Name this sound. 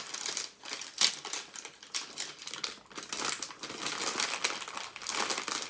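plastic bag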